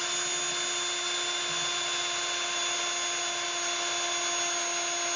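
Cordless drill with a 1/8-inch bit running continuously as it bores into a stainless steel band. The motor whine dips slightly in pitch near the start, then holds steady.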